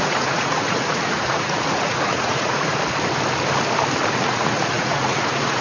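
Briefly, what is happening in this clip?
A small river pouring over a low step in its bed into churning whitewater: a steady rush of flowing water.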